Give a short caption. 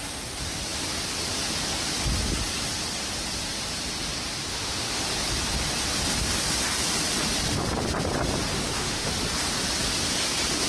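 Cyclone Fani's wind blowing in a steady hiss.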